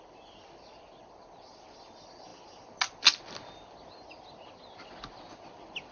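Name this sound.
clicks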